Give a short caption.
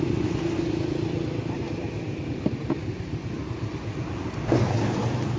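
Steady motor vehicle engine noise from nearby road traffic.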